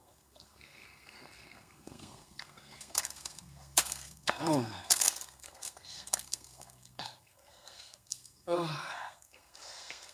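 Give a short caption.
Eating sounds: chewing, with gloved hands tearing fried chicken and picking at noodles on foil.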